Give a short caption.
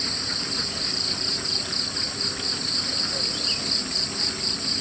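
Dawn chorus of insects trilling steadily in two high, pulsing bands.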